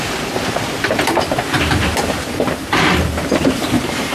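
Scattered clicks and knocks in the cab of a monorail train standing at the platform, with a short hiss about three seconds in.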